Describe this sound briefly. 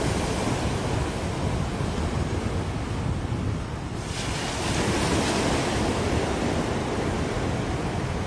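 Wind and sea surf.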